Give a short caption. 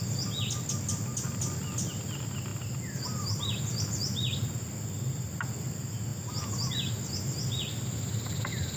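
Small birds chirping in short, repeated, downward-sliding calls over a steady high-pitched insect drone, with a few faint clicks.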